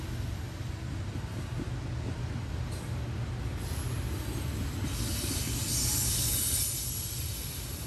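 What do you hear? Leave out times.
CSX freight train cars rolling past with a steady low rumble of steel wheels on the rails, and a couple of brief high wheel squeals.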